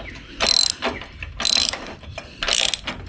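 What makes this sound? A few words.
ratchet wrench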